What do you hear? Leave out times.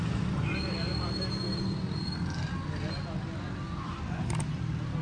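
Indistinct voices over a steady low hum.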